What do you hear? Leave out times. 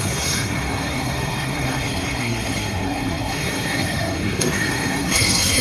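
Sancaka passenger carriages rolling slowly along the rails while being shunted, with a steady low rumble from the wheels and faint squealing tones.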